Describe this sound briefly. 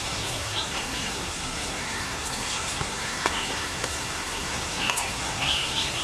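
Sparrows chirping faintly: short, high chips in loose clusters.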